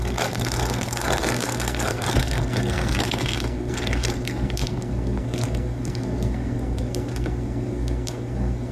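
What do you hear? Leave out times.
Thin clear plastic bag crinkling and rustling in the hands as it is opened, in loud irregular bursts.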